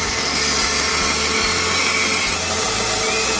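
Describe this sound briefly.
Bandsaw running steadily while cutting through a thick rosewood plank.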